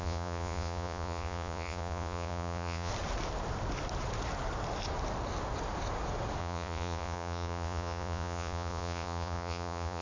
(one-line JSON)
{"title": "Berlin Buch, Pankeplatz - walking direction S-Bahn station", "date": "2021-09-05 19:50:00", "description": "Berlin Buch, Pankeplatz, bridge over almost silent river Panke, walking direction S-Bahn station on a Sunday evening in early September\n(Sony PCM D50, Primo EM272)", "latitude": "52.63", "longitude": "13.49", "altitude": "52", "timezone": "Europe/Berlin"}